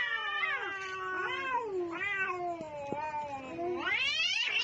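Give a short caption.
Cats caterwauling, as in a fight.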